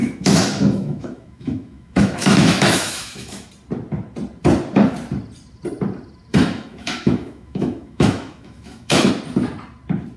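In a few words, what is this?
wooden crate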